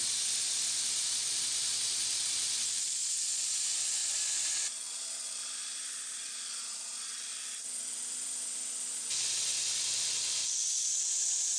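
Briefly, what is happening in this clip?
Belt grinder running, its abrasive belt hissing against a hardened high-carbon steel razor blade as the edge bevel is ground, over a steady motor hum. The grinding noise shifts abruptly a few times as the work goes on.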